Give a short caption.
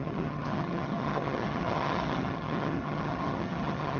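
Rail-lifting work train running.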